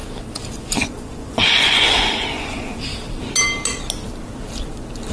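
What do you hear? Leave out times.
Two metal forks shredding cooked chicken in a glass bowl: faint scraping and light clinks of the forks against the glass.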